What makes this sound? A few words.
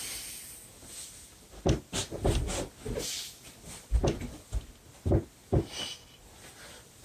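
footsteps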